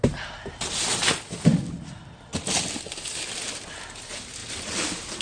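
Plastic wrap and cardboard rustling and crinkling as rubbish is shifted about inside a dumpster, with a sharp knock just after the start and a few sudden bumps.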